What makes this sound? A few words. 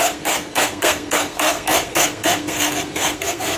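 spray bottle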